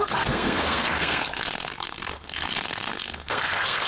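Water gushing out of a pipe outlet and splashing onto the ground, a loud rushing noise that surges and dips, with brief voices over it.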